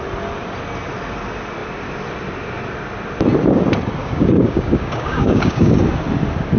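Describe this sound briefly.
Outdoor city ambience: a steady low hum of distant traffic.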